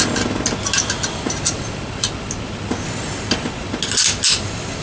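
Light clicks and ticks of steel 1911 pistol parts being handled and fitted into the frame, with two louder clicks about four seconds in.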